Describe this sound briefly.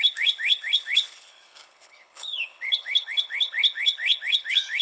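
Northern cardinal singing three phrases.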